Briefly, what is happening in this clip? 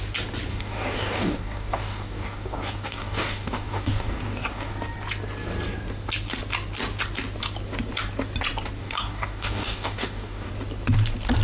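Close-miked eating by hand: fingers squelching and mixing rice with curry, and chewing with wet mouth sounds, heard as irregular sharp clicks and squishes.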